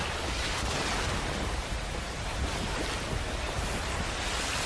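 Seaside ambience: a steady wash of surf with wind buffeting the microphone, rumbling at the low end.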